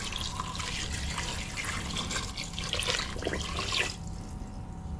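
Water poured from a plastic measuring jug into a pressure cooker pot full of chopped vegetables and fish, splashing steadily, then stopping abruptly about four seconds in.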